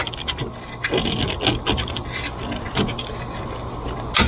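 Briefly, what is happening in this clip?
Plastic clicks, taps and knocks as a long black plastic roof strip is handled and fitted along a car's roof channel, with a louder pair of knocks late on.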